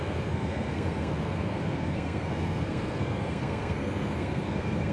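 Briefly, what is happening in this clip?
Cummins ISL9 diesel engine of a 2011 NABI 40-foot transit bus running at a steady drone, heard from aboard the bus, with no revving up or down.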